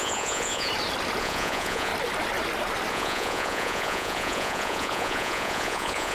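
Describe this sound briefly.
A steady running stream, with birds chirping and trilling in two short spells.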